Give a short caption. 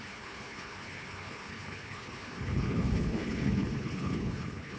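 A 40-ton lorry's reversing alarm beeping over and over at one steady pitch, over a constant hiss of wet traffic.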